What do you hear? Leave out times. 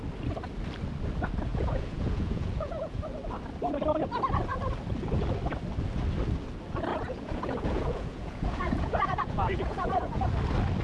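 Swimmers splashing through pool water during a swimming race, with wind rumbling on the microphone and scattered shouts.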